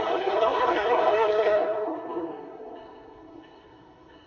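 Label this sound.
train horn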